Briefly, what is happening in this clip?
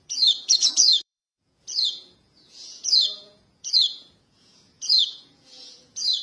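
Fledgling white-eyes (kecial kuning) giving begging calls to their parents.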